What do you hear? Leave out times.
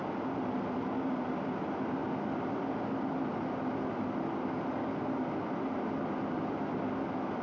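Industrial rack-conveyor dishwasher running steadily: a constant loud rushing noise with a low hum underneath.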